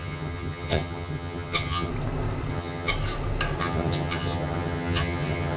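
Metal spatula stirring whole spices in hot oil, clinking and scraping against an aluminium pot in a series of sharp clinks that start about half a second in, over a steady low hum.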